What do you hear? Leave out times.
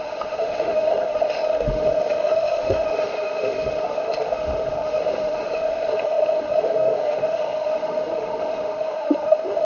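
Swimming-pool ambience: water splashing under a steady, unchanging hum.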